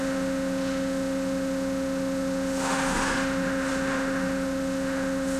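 Steady machine hum from the structural test rig, several fixed tones held without change. A short burst of noise about two and a half seconds in.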